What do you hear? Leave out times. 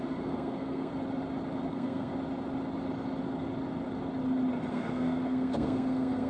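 Volvo FL fire engine's diesel engine idling, a steady hum.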